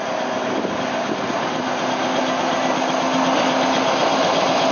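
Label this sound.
train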